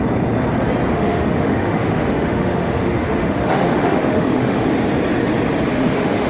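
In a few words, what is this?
subway train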